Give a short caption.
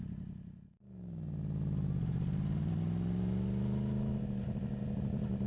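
Yamaha YZF-R1's crossplane inline-four through a MIVV carbon exhaust, heard onboard while riding at a steady cruise.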